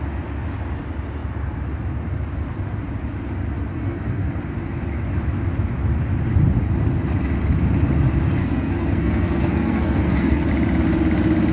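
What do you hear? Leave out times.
Class 37 diesel-electric locomotive with its English Electric V12 engine running as it hauls a loaded coal hopper train past.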